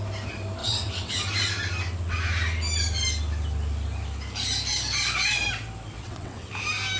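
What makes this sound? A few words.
cockatoo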